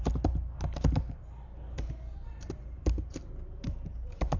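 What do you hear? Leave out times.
Typing on a computer keyboard.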